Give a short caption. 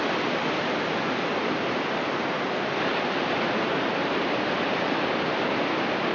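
Ocean surf washing steadily onto a beach, heard as an even, unbroken roar with no single wave standing out.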